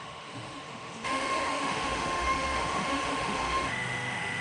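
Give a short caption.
Creality Ender-3 3D printer running a print: a steady fan hum under the whine of the stepper motors, which rises and falls in short repeated sweeps as the print head moves back and forth.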